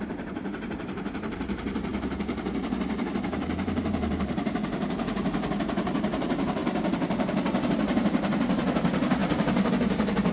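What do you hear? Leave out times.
BR Standard Class 7 steam locomotive No 70000 'Britannia' approaching at speed.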